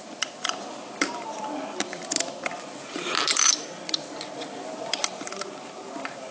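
Plastic Lego bricks clicking and tapping as they are handled and pressed onto a small base plate: scattered faint clicks, with a denser clatter of clicks about three and a half seconds in.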